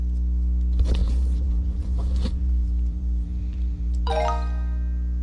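Steady low electrical hum with a few faint clicks, then about four seconds in a short pitched chime from the exercise web page as the typed answer is checked and marked correct.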